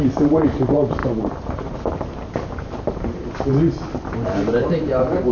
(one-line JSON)
{"title": "berlin: friedelstraße - the city, the country & me: late night passers by", "date": "2011-11-03 02:42:00", "description": "the city, the country & me: november 3, 2011", "latitude": "52.49", "longitude": "13.43", "altitude": "46", "timezone": "Europe/Berlin"}